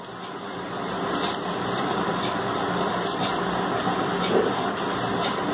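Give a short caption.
Small red onion, soaked in water, having its skin peeled off with a knife: faint wet scraping and rustling with a few small ticks over a steady hiss.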